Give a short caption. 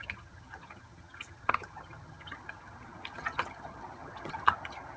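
Small waves lapping and sloshing against a wooden pier, with many scattered light clicks and knocks.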